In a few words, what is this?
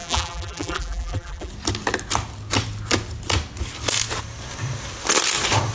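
slime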